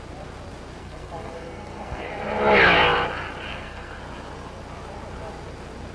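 A racing car passing by at speed: its engine note swells to a peak about three seconds in, drops in pitch as it goes past, and fades away.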